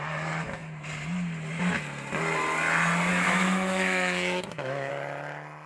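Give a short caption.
Rally car engine running at high revs close by, its pitch mostly level with several brief dips as the throttle is lifted.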